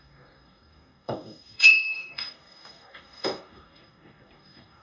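Things being handled on a table: a dull knock, then a sharp ringing clink of crockery, a light click, and another dull knock about two seconds later.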